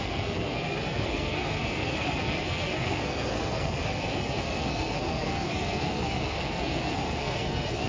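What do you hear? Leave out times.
Water pouring over a low concrete river weir: a steady, even rush.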